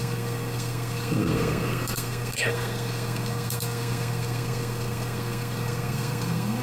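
A few sharp clicks at a computer, the strongest about two and a half seconds in, over a steady low electrical hum, with a soft low bump about a second in.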